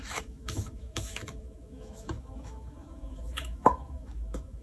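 Tarot cards being handled: a few scattered soft clicks and slaps as the deck is cut and a card is drawn and laid out, the sharpest one a little under four seconds in.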